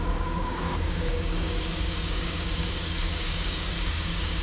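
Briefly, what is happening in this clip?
Narrow-gauge steam locomotive heard from the cab.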